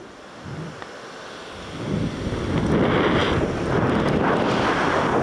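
Wind rushing over a body-mounted camera's microphone on a gorge swing. It is quieter at first and builds loud about two seconds in, as the swing picks up speed.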